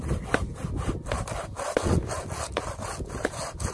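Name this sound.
hand saw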